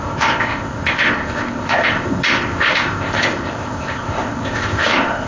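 Steel side shelf being fitted onto a sheet-steel wood stove: a run of metal clanks and clinks with short ringing, about seven in all, the loudest one about four and a half seconds in.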